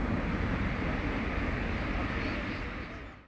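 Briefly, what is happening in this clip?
Airbus A340-300's four CFM56 turbofan engines at climb thrust just after takeoff: a low, steady jet rumble that slowly fades as the airliner climbs away.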